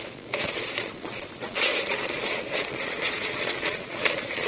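Loose gravel crunching and rattling under the wheels of a gravel-loaded toy dump truck pushed by hand across a gravel bed, an irregular steady stream of small clicks.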